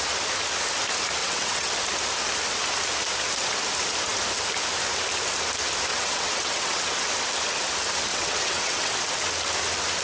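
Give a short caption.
Steady rain: an even hiss with faint scattered ticks of drops.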